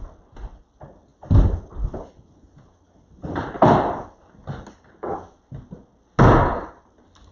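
Several separate wooden knocks and thumps in a reverberant room, the loudest about six and a half seconds in: pews and chairs as the congregation stands up.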